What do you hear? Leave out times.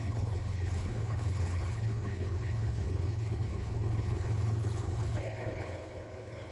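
A pair of BNSF diesel locomotives passing close by with a heavy engine rumble.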